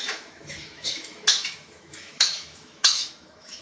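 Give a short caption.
Metal spatula scraping and knocking against a steel wok as a tempe and green chilli stir-fry is tossed.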